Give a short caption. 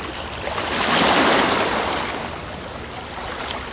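Ocean waves and surf.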